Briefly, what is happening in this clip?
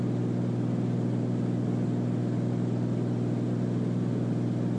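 Beechcraft Bonanza's piston engine and propeller droning steadily in cruise, heard inside the cabin.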